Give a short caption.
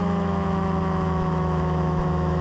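Light aircraft engine and propeller running steadily in flight.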